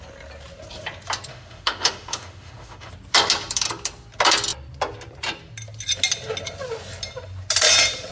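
A 3/8 ratchet and 10 mm socket undoing the steel exhaust-bracket bolts on a UTV: irregular metal clicks and clinks of the tools on the bolts and brackets, with a few sharper clanks about three and a half, four and a half and seven and a half seconds in.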